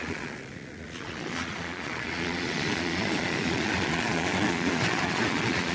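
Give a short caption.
Sea surf washing onto a sandy beach.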